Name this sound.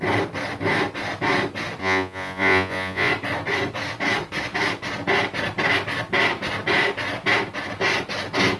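sandpaper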